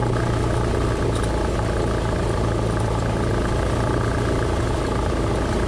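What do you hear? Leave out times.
Single-engine light aircraft's piston engine and propeller running steadily while the plane taxis.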